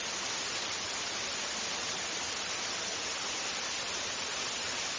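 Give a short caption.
Greeter Falls waterfall making a steady, even rush of falling water that does not change.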